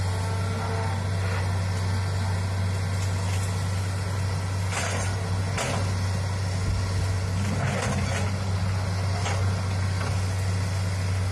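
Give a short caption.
Hitachi crawler excavator's diesel engine running steadily with a deep drone.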